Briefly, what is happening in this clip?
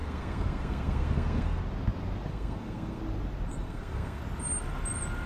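Road traffic at a city intersection: car and truck engines running and passing, a steady low rumble with tyre noise.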